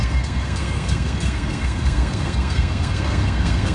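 Freight train of tank cars rolling past close by: a steady heavy rumble of steel wheels on the rails, with scattered clicks.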